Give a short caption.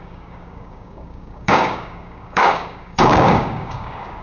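Smith & Wesson M&P15 Sport AR-15 rifle firing 5.56 mm rounds semi-automatically: about two dozen loud single shots at irregular intervals, sometimes two or three in quick succession, each with a short ringing echo.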